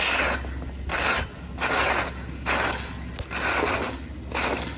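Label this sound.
leaf rake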